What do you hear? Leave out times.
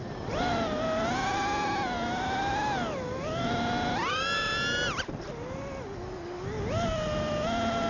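FPV quadcopter's brushless motors whining, heard from the onboard camera, the pitch rising and falling with the throttle.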